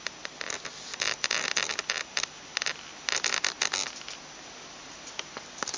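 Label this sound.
rustling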